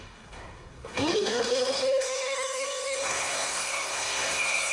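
Hand-held electric saw starting up about a second in, its motor whine rising quickly in pitch and then holding steady as it cuts old reclaimed wooden boards.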